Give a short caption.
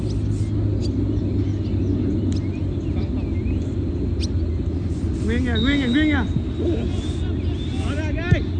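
Distant players calling out across a soccer field over a steady low rumble.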